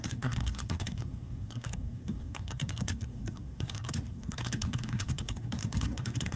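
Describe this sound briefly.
Fast, continuous typing on a Solidtek ACK-260UA computer keyboard.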